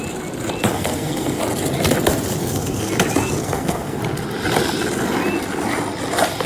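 Skateboard wheels rolling on pavement: a steady rumble broken by a series of sharp clicks and knocks.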